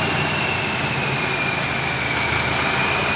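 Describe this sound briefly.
Compact farm tractor's diesel engine running steadily as it drives, with a high whine over it that rises and falls slightly in pitch.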